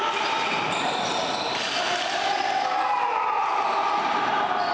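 Hockey game sounds echoing in an arena: players' voices shouting over a few knocks of sticks and ball on the playing surface.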